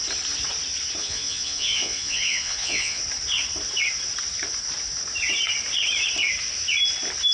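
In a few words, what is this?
songbird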